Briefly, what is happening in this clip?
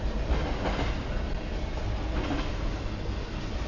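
Freight diesel locomotive's multi-chime air horn.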